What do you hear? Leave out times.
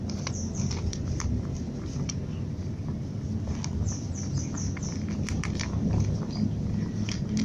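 Cat crunching dry kibble from a clear plastic tub: irregular crisp crunches and clicks.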